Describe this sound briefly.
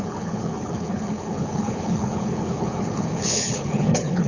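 A car driving on a snowy road, heard from the dashcam inside it: a steady low rumble of tyres and engine.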